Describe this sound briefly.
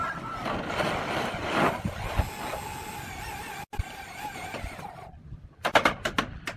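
Roof tiling work: clattering and knocking of roof tiles and hand tools on a steel batten frame.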